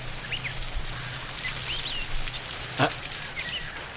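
Small birds chirping briefly every half second or so over a steady hiss of water spraying from a garden hose. One sharp click sounds about three seconds in.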